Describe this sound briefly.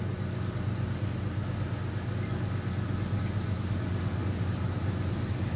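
Diesel locomotives of an approaching train, a steady low engine rumble growing slowly louder.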